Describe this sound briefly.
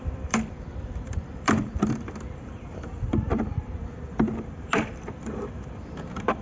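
Metal hive tool prying and knocking wooden frames loose in a wooden beehive box: a series of short, sharp wooden clicks and knocks.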